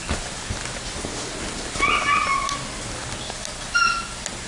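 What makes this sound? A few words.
puppy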